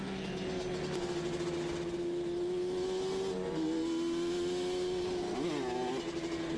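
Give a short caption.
Yamaha Banshee 350 quad's twin-cylinder two-stroke engine running hard at speed. It holds a steady high note.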